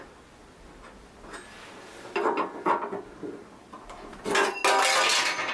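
Metal hand tool clinking and rattling against a luggage box's mounting hardware as its bolts are tightened: a cluster of clinks midway, then a louder, dense run of clinking near the end.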